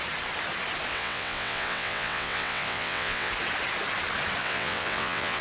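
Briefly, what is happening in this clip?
Steady rushing of river water over rapids, a continuous hiss that grows gradually louder.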